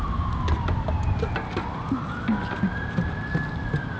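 Emergency-vehicle siren on a slow wail: its pitch falls for about two seconds, climbs back up, and starts to fall again near the end. Underneath are a low rumble and scattered light taps.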